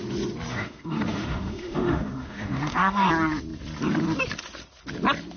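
Puppies play-fighting, growling low and rough throughout, with a whining yelp about halfway through and a sharp yip near the end.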